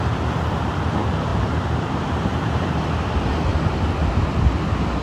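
Wind on the microphone: an uneven low rumble of gusts over a steady hiss.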